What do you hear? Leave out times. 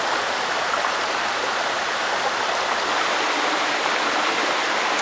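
Shallow rocky mountain creek running over stones.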